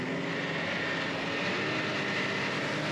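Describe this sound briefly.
Snowmobile engine running at travelling speed, its pitch drifting slowly up and down with the throttle, over a steady rush of noise.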